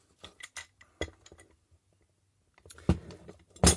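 A small bench vice being worked on a hard plastic air-pump case clamped in its jaws: scattered light clicks and ticks, a pause, then two sharp knocks near the end as the pump comes out of the vice. The glued case is not cracking under the squeeze.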